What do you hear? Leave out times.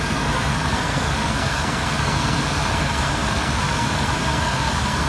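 Old Heil gas furnace running, its squirrel-cage blower fan spinning with a steady rush of air, a faint steady whine and a low hum. The owner says this blower was bad and not spinning fast enough.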